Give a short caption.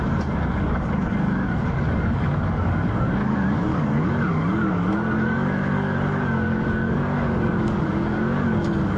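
Dirt-track race car engine heard from inside the cockpit at racing speed.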